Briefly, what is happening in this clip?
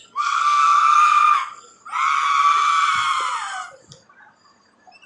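A young woman screaming in four long, high-pitched cries, the last two the loudest, as a security guard squeezes the back of her neck.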